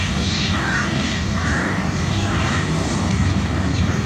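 Crows cawing, a harsh call about every second for the first three seconds and then fading, over a steady low rumble.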